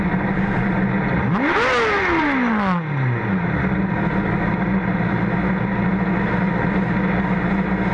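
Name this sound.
race car engine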